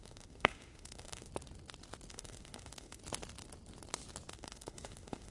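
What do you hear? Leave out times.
Wood fire crackling in a fireplace: irregular snaps and pops over a soft steady hiss.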